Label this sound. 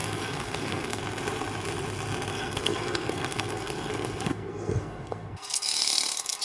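welding arc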